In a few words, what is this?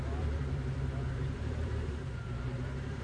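car engine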